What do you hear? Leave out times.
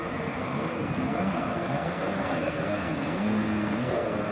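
Stand-up jet ski's two-stroke engine running hard on the water, its pitch rising and falling again and again as the throttle is worked through turns.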